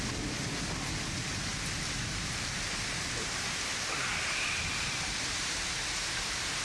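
Heavy thunderstorm rain pouring steadily, an even downpour with no break.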